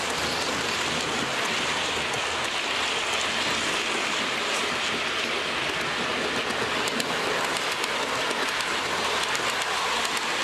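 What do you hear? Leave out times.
Hornby model trains running on a small layout: a steady whirring, rattling hiss of the electric motors and of the wheels running on the rails, with a faint low hum.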